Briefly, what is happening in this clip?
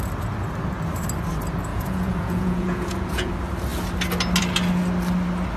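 Light metallic clinks and rattles as a hand works a fastener on the side skirt under a ride-on floor sweeper, checking the brush skirt rubbers. A steady low rumble runs underneath.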